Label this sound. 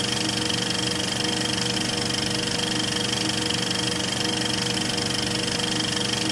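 hum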